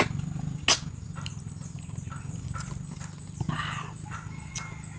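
Wet eating sounds of wild passion fruit: two sharp smacking clicks within the first second as the pulp is sucked from the shell, then a short slurp a little past the middle as a spoon scoops into the fruit. A steady low hum runs underneath.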